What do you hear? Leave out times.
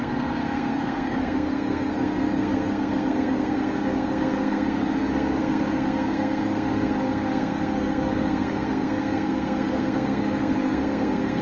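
Phatmoto Rover gas bike's small four-stroke engine running steadily while riding.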